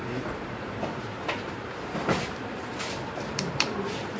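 A few light knocks and clicks of objects being handled, over steady faint room noise.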